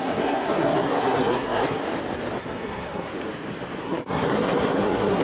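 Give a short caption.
Wind buffeting the microphone over the distant rumble of a diesel-hauled freight train, a train of empty wheat wagons behind 81 class locomotives.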